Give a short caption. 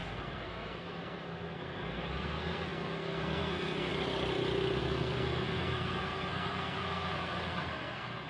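Motor grader's diesel engine running under load as it works the blade through soil.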